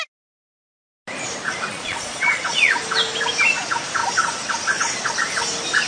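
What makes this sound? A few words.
peacock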